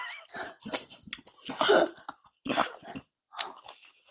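A person's voice: a short wavering vocal sound, then about four loud, breathy bursts from the throat, roughly a second apart.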